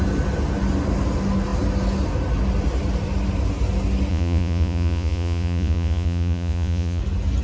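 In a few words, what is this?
freight train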